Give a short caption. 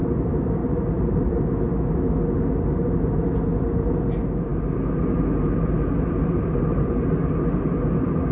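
Steady roar of cabin noise inside an Airbus A321neo in flight, heard from a window seat beside its Pratt & Whitney PW1100G geared turbofan engine.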